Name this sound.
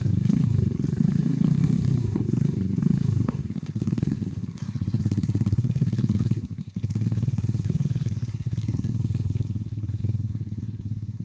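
motorcycle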